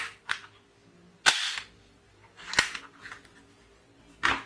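Plastic toy sniper pistol going off: five sharp snaps, the loudest about one and a half seconds in.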